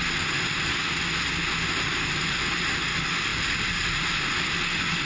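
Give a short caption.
Cessna 150's four-cylinder Continental O-200 engine and propeller running steadily, heard from a camera outside on the wing strut with heavy wind rush over the microphone.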